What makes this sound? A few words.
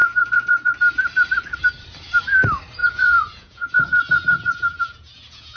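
zebra finch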